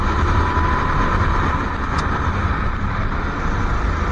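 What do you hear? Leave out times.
Go-kart engine running at racing speed, its pitch rising and falling with the throttle through the corners, over a steady low rumble.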